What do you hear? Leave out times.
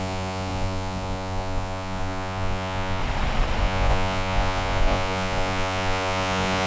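Pacific Ocean surf breaking on the shore: a continuous rushing wash that swells and eases as waves come in, with a deep rumble underneath.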